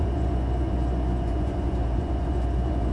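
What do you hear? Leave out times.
A steady machine hum with a constant whine, unchanging throughout.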